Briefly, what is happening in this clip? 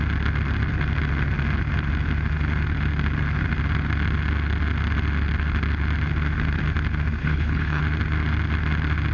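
Arctic Cat snowmobile engine running steadily at trail cruising speed.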